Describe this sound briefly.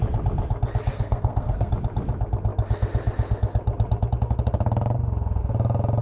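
Royal Enfield Bullet 350 Electra's single-cylinder engine running through a custom aftermarket silencer in place of the stock one: an even, pulsing thump at idle.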